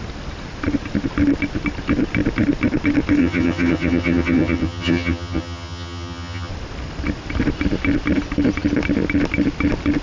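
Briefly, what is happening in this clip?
Fly reel's click drag ratcheting as line is wound in by hand.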